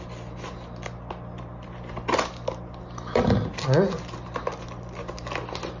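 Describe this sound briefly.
Plastic packaging being handled and unwrapped.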